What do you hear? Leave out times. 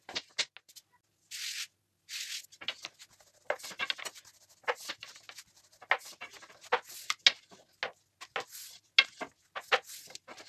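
Long thin wooden rolling pin rolling and rubbing a thin sheet of dough over a floured granite countertop. The sound is a string of irregular short rubs, taps and knocks as the dough is wrapped around the pin and unrolled.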